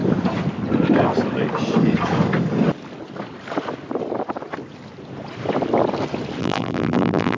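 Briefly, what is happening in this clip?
Wind buffeting the microphone with water slapping against a small boat's hull, and scattered short clicks.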